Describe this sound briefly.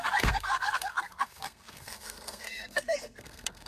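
Two people laughing and chattering without clear words, over knocks and rustles from the phone being handled.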